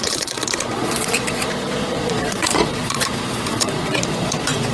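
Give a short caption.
Irregular light clicks and scrapes of a small screwdriver and fingers against a tankless water heater's plastic housing, working at a screw hidden under the warning sticker, with a few sharper clicks, over a faint steady hum.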